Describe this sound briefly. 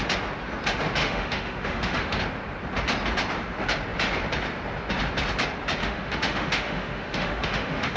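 Motorised Lego train running on plastic track: a steady motor-and-wheel rumble with many sharp clicks as the wheels cross track joints.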